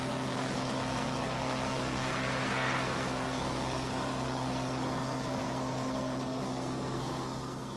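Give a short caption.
Farm tractor's diesel engine running loud and steady at raised revs under load while towing a vehicle stuck in mud.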